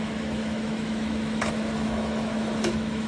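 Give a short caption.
TIG welder arc running while a patch is welded over a rust hole in a steel floor pan: a steady hum over an even hiss.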